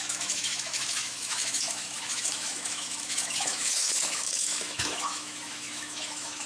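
Aquarium water running and splashing, with a steady low hum underneath. The water noise grows louder in two surges about three and a half to four and a half seconds in.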